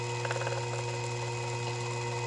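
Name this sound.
lathe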